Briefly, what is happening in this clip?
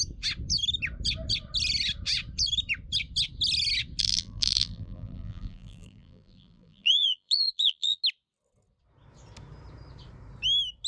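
Female oriental magpie-robin calling.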